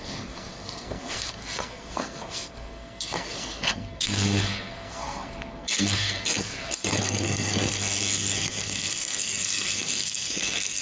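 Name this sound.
welding arc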